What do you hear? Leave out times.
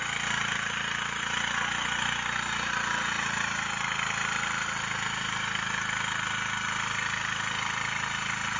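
Small engine of a hand-guided mini power tiller running steadily as its tines work the soil.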